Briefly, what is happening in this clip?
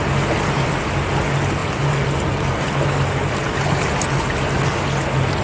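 Motorboat engine running at a steady speed, with water rushing past the hull; it stays even throughout.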